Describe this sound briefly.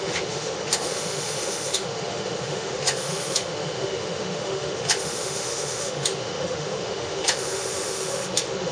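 CO2 fractional laser unit running with a steady machine hum.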